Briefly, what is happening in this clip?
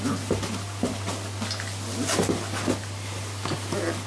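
Greater Swiss Mountain Dog puppies licking and grooming each other.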